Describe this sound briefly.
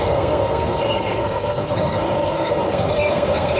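Meadow insects stridulating.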